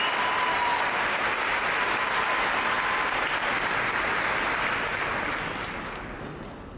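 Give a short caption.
Large crowd of an arena audience applauding, with a few cheers early on.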